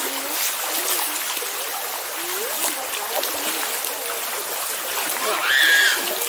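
Steady rush of stream water, with faint voices talking underneath and a brief high-pitched call about five and a half seconds in.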